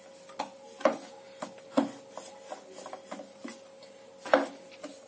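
Wooden rolling pin rolling out chapati dough on a rolling board: low rubbing as it rolls, broken by eight or nine sharp, irregular knocks and clacks as the pin and board bump.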